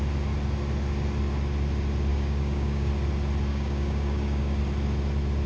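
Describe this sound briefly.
Cessna 172R's four-cylinder Lycoming engine and propeller droning steadily in cruise flight, heard inside the cabin as a deep, even hum.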